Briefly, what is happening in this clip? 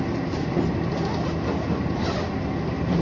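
HOT7000 series diesel railcar running at speed, its engine, wheel and track noise heard from inside the front of the car.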